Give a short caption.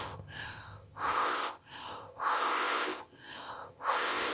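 A person blowing hard by mouth across wet acrylic paint on a canvas, pushing the paint out into blooms.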